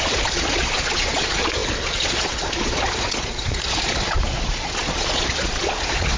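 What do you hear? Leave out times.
Shallow water splashing and lapping at the bank in irregular sharp bursts as a hooked silver carp is played on the rod.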